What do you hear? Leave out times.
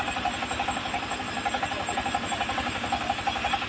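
Homemade sawmill bandsaw ripping a teak board lengthwise, belt-driven by a stationary engine that runs steadily under load with a rapid knocking beat.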